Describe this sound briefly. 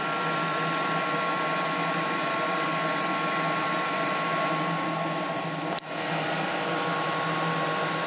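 Steady whir of the CNC router's machinery and cabinet cooling fans, with a steady high electrical whine over it.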